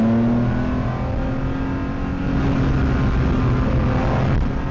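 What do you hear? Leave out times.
Classic Porsche 911's air-cooled flat-six heard from inside the cabin, accelerating hard through the gears.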